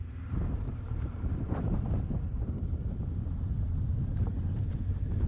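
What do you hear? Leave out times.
Wind buffeting the microphone over the steady low running of a Honda Transalp XL600V's V-twin engine on the move, with scattered short knocks as the motorcycle rides over the rough track.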